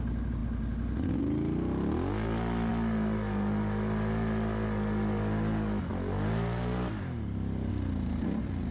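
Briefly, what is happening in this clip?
Can-Am Outlander XMR 1000 ATV's V-twin engine.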